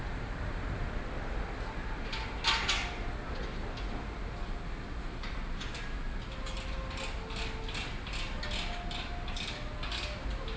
Beitou Hot Springs Museum - Erection stage